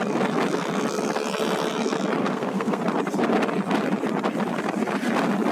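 Loud, steady wind noise buffeting the microphone of a moving motorcycle, with the engine and road noise running underneath.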